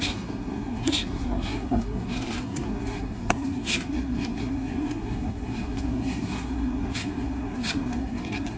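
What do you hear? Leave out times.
Female Japanese rhinoceros beetle stridulating: a string of short, irregularly spaced scrapes as she rubs the tip of her abdomen against her wing cases, over a steady low hum.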